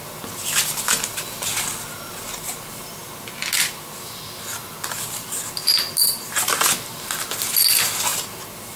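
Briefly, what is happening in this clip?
Paper journaling cards and cardstock being handled, shuffled and laid down on a cutting mat: short, scattered rustles and flicks of paper at irregular intervals.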